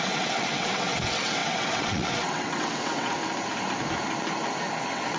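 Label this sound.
camp stove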